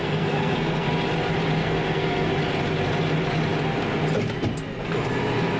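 Case IH Farmall 115U tractor's diesel engine pulling steadily while driving, heard from inside the cab. The level briefly dips about four and a half seconds in.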